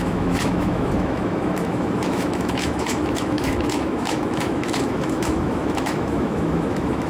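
Plastic 3x3 Rubik's cube being twisted by hand while it is solved, its layers turning with quick, irregular clicks over a steady low hum.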